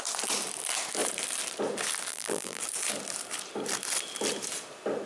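Clear plastic shrink-wrap being torn and peeled off a Blu-ray case, crinkling and crackling in irregular bursts that die down near the end.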